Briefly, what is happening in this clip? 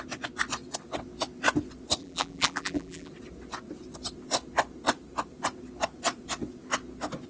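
Slime being kneaded and squished by hand against a granite countertop as extra water is worked into it: an irregular run of small wet clicks and pops.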